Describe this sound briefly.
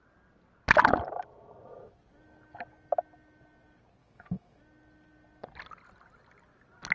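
Muffled sound picked up by a camera held under the sea: irregular knocks and bumps with some gurgling water. A faint steady hum starts and stops several times.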